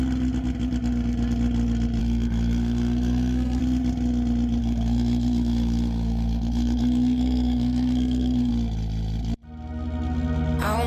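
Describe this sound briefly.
A rally car's engine running, a Renault Clio.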